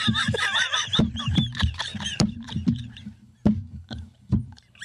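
Two men laughing hard: a high, wheezing laugh for the first couple of seconds, then short bursts of laughter that trail off near the end.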